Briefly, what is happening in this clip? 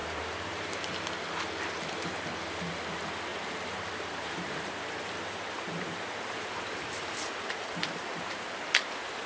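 Steady outdoor hiss.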